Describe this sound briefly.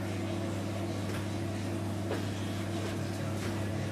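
Steady electric hum of a running Miele oven, with a few faint ticks.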